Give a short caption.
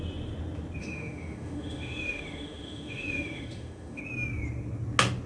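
A bird calling faintly.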